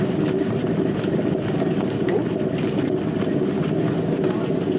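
Tabletop wet grinder running steadily, its stone roller grinding thick wet batter in the turning stone drum.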